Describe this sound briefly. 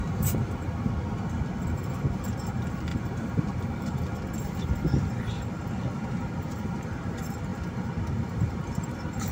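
Car cabin noise while driving slowly.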